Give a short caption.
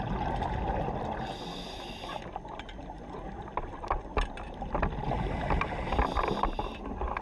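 A scuba diver's regulator breathing underwater.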